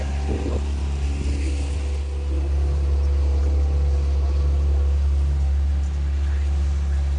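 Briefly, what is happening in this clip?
Trophy motorboat's engine running steadily underway: a constant low drone, with wind buffeting the microphone.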